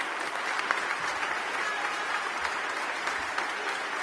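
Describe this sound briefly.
Audience applauding, a dense steady clapping that holds throughout, with voices mixed in among the crowd.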